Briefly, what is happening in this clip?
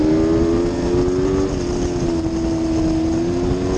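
Aprilia Tuono V4 motorcycle's V4 engine at racing pace on track.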